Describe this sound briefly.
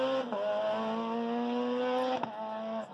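Rally car engine accelerating hard through the gears.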